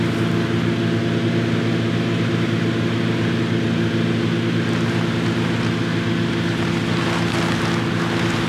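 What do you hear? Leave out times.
Hot air balloon inflator fan running steadily during cold inflation, a constant engine hum with several steady tones as it blows air into the envelope.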